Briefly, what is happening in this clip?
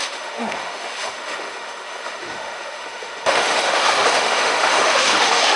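Creek water running.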